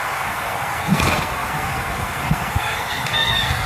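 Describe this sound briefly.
A young horse rolling in sand: dull thuds and scuffs as its body hits and shifts on the ground.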